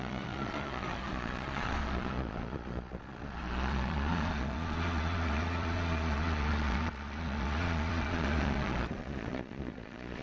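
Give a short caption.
1992 John Deere 544E wheel loader's diesel engine running, heard in several short takes that break off suddenly.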